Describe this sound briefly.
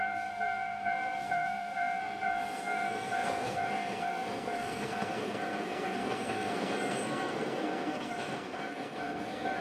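Japanese level crossing warning bell ringing on and on in an even pulsing rhythm.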